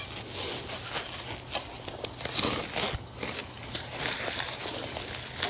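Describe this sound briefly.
A spade digging in dry garden soil to widen a planting hole: faint, irregular crunches and scrapes as the blade is driven in and soil is levered out, with a few sharper strikes along the way.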